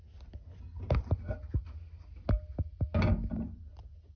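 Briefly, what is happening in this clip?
Porcelain tank lid of a 1977 Briggs Duke toilet knocking and scraping as it is lifted off and set aside.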